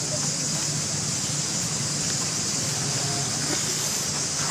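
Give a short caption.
Steady high-pitched drone of insects, with a low steady hum underneath.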